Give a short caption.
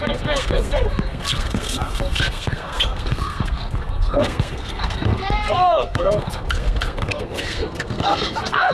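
Pickup basketball on an outdoor court: a basketball bouncing off the court surface again and again, with players' shoes on the court and voices calling out through the play.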